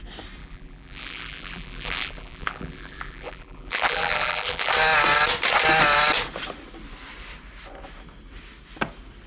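A plastic cable tie being pulled tight through its ratchet: three quick, loud zipping pulls lasting about two and a half seconds together, with faint handling rustles before and after.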